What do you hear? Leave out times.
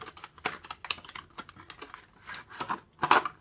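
Clear plastic packaging around a bottle of foundation being handled and pulled open by hand.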